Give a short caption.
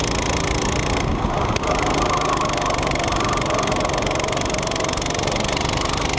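Kart engine running hard, heard from on board the kart, its pitch rising and falling as the kart accelerates out of corners and lifts into them.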